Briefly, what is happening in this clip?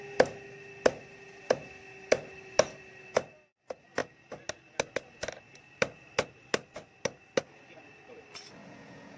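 Hand hammer striking red-hot steel on a steel anvil, forging an old file into a sickle blade.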